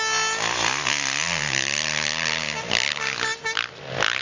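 Motocross bike engines revving as a rider passes, the pitch rising and falling as the throttle opens and closes. A steady horn-like note sounds for about the first half second.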